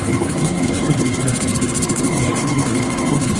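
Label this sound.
machine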